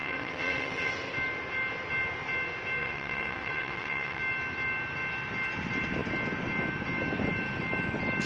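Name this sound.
crossing bell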